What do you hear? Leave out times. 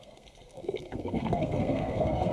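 Scuba diver breathing through a regulator underwater: a short hiss on each inhale.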